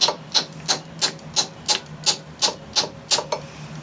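Light, quick hammer taps, roughly three a second and slightly uneven, driving a Ford Model A's pressed-fiber camshaft timing gear onto the camshaft through a makeshift driver to seat it in mesh with the crankshaft gear. The tapping stops shortly before the end.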